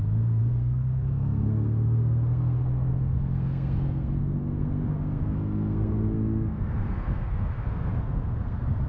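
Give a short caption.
Car engine and road noise while driving.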